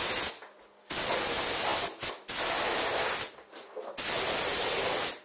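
Gravity-feed spray gun with a 1.4 mm nozzle hissing as it sprays a wet coat of epoxy primer, in five bursts of about a second each with short breaks between them.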